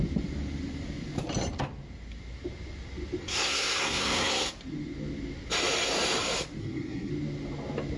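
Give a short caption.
Hand tools clicking and clanking against a car's front wheel hub and steering knuckle.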